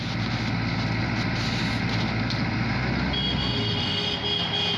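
SANY mini excavator's diesel engine running steadily with a low drone. A high steady tone joins about three seconds in.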